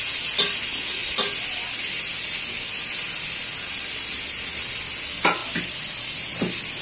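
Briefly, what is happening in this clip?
Eggplant (baingan bhaji) slices shallow-frying in oil in a pan, a steady sizzle, with a few light knocks.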